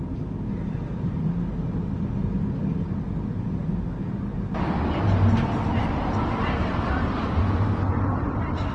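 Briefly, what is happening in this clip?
Outdoor city ambience: a steady low rumble of traffic.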